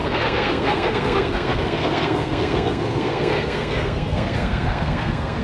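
An F/A-18 fighter jet's twin jet engines during a low pass in inverted flight: a loud, steady rushing noise with faint whining tones that bend in pitch.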